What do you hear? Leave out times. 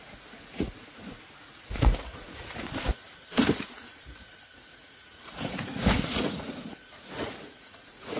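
Wooden knocks from logs and poles being handled, mixed with rustling of dry leaves and undergrowth: a string of scattered knocks and rustles.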